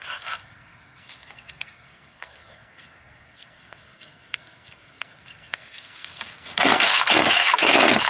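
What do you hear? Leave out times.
Small chainsaw: light clicks as it is handled.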